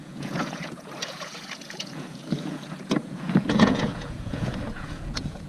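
Scattered knocks, taps and rustles of handling in a plastic fishing kayak, loudest in a cluster about three and a half seconds in.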